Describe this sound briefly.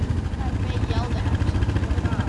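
ATV engine running steadily while being ridden along a dirt trail, with wind rumbling heavily on the microphone.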